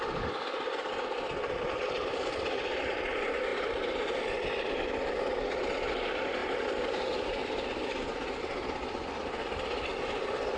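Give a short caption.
Steel coal wagons of a narrow-gauge railway rolling past close by, wheels clicking over the rail joints.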